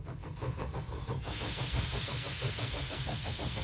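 Steam engine running with a quick, even beat, joined about one and a half seconds in by a loud, steady hiss of steam.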